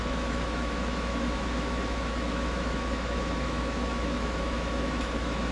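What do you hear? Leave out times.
A machine running steadily: a constant motor hum with a steady high whine and no change in pace.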